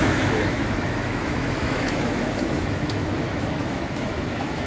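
Steady low rumble and hiss of city street noise, with a couple of faint clicks near the middle.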